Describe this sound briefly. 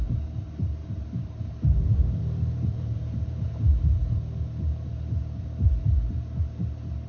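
Cessna 182's piston engine and propeller droning steadily in cruise, heard inside the cabin, with irregular low thumps and surges over the drone.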